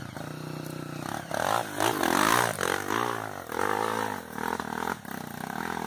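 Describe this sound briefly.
Dirt bike engine revving on a steep dirt trail.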